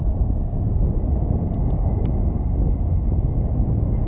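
Wind buffeting an action camera's microphone: a steady low rumble, with a few faint ticks in the middle.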